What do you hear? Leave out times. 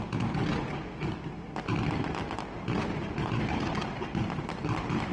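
Fireworks display.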